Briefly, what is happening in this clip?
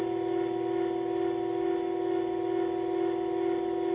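Motor of a lapidary flat lap running with a steady, loud, high hum while the opal is worked on its spinning disc.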